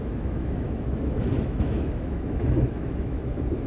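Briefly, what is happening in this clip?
Inside a moving Siemens Nexas electric train: the steady low rumble of the carriage running along the track, with a few sharp clicks and knocks scattered through it.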